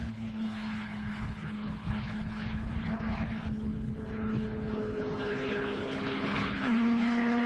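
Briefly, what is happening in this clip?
Škoda 130 LR racing car's four-cylinder engine running hard around the circuit, swelling louder and fading as it passes.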